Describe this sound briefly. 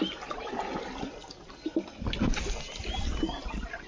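Water splashing and sloshing close by.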